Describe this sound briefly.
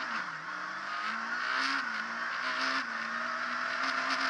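Abarth Punto S2000 rally car's naturally aspirated 2.0-litre four-cylinder engine heard from inside the cockpit at stage pace, revs climbing and dropping through gear changes.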